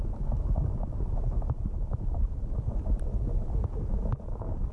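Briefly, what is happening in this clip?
Steady low water rumble heard through an underwater camera's housing, with many small clicks and taps scattered through it.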